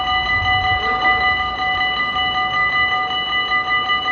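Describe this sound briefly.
Dutch level-crossing warning bell ringing rapidly and without a break, the signal that a train is coming and the barriers are closed.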